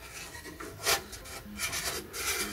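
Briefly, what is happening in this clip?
Masking tape being worked by hand inside a plastic valve-radio cabinet: a few short, faint scratchy rubs as it is pressed and smoothed into place.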